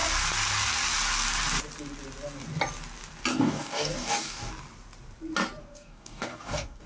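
Uttapam sizzling on a hot tawa, a loud even hiss that cuts off sharply about one and a half seconds in. Then a metal spatula scrapes and knocks against the pan and a steel plate: a handful of sharp clinks, the loudest a little past the middle.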